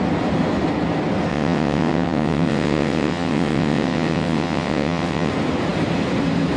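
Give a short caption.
Shin-Keisei 200 series electric train with nose-suspended traction motors running slowly, heard from the cab: a steady rumble of wheels on rail with a constant low hum.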